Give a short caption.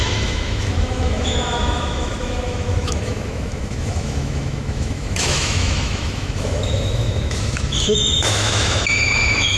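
Badminton rally sounds in a large hall: racket strikes on the shuttlecock that echo off the walls, with sneakers squeaking briefly on the court floor.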